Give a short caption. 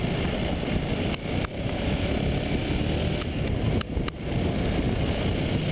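Motorcycle riding at road speed: its engine and road noise are loud and unbroken, with no let-up.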